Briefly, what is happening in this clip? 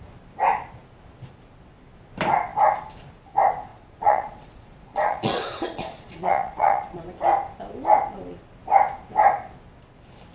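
A puppy barking over and over in short, high yaps, often two or three in a row, wanting food from the kitchen counter. A few louder knocks come in among the barks.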